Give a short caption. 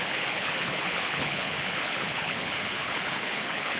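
Heavy rain mixed with small hail pouring down onto clay roof tiles, a steady dense hiss.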